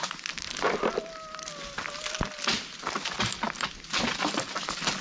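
Dry leaves and stony soil crunching and rustling as acorns are picked up by hand, in an irregular run of sharp clicks and scrapes. A faint drawn-out call sounds in the background from about a second in.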